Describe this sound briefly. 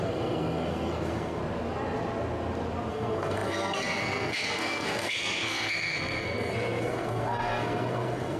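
A table tennis rally in a large hall: the celluloid ball clicking off the bats and table, amid voices around the court.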